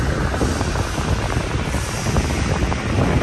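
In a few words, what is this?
wind noise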